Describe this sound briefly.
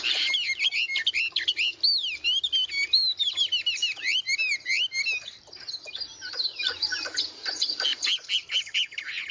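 Several small caged songbirds in an aviary chirping and twittering at once, with many rapid overlapping high calls and trills.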